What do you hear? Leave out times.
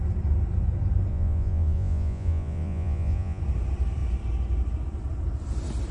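Scania S truck's diesel engine idling steadily, a low rumble heard from inside the cab.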